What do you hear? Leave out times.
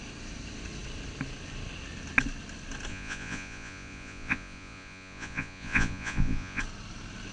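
On-board sound of a motorcycle riding a rough, stony dirt track: a steady rush of wind and running noise broken by frequent sharp knocks and rattles as the bike and its camera mount jolt over stones and ruts.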